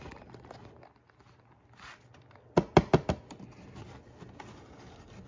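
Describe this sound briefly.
A cardboard toy box handled and opened, and a plastic toy pie lifted out and set down: rustling, scraping and irregular knocks.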